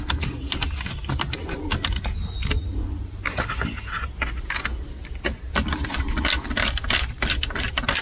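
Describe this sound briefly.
Screws being driven into a plastic steering-wheel switch housing with a small powered screwdriver: a long run of quick, light clicks and ticks.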